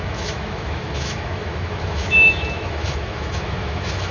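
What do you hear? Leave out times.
A thin wooden stick flicking and tapping the leaves and stem of a small potted orange tree.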